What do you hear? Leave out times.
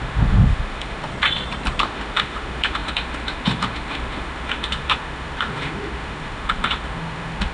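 Typing on a computer keyboard: bursts of quick keystrokes with pauses between them, and a few sharper, louder single clicks.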